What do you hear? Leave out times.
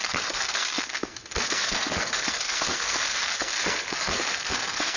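Triplex TXB883 'Fun box' 100-shot firework cake firing a rapid, continuous barrage of shots and aerial bursts, the reports packed so closely they run together.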